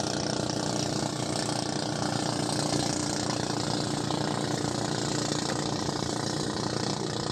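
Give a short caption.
Small boat's outboard motor running steadily, a constant engine drone.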